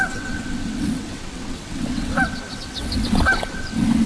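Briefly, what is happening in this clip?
Geese honking.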